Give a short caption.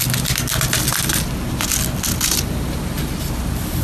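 Hands handling a paper towel and small clear plastic seed packets: scattered rustling and crinkling.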